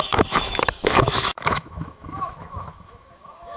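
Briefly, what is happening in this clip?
Motorcycle riding through city traffic, with a steady high-pitched tone throughout.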